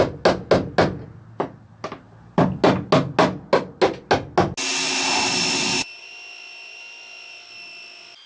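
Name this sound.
hammer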